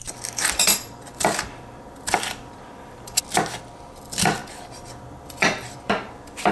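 Chef's knife chopping carrot on a wooden cutting board: a slow, uneven series of sharp knocks, about one or two a second.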